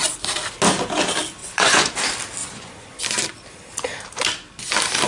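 Small plastic toys knocking and sliding on a wooden tabletop as they are gathered up and cleared away, in a few irregular clatters and scrapes.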